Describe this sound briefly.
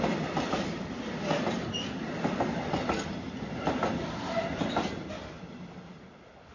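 Container flat wagons of a freight train rolling past close by: a steady rumble with repeated wheel clicks over rail joints and brief wheel squeals.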